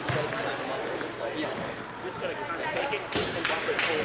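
Indistinct voices in a gymnasium, with a few sharp ball-bounce knocks, the loudest about a third of a second in and two more near the end.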